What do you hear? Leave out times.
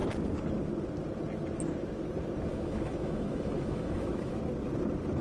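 Steady engine and road noise heard inside a moving car's cabin.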